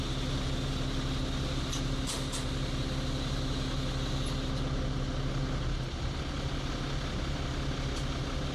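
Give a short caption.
Fire truck's diesel engine idling steadily, a constant even hum with no change in speed.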